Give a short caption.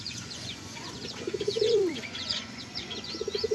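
Jacobin pigeons cooing.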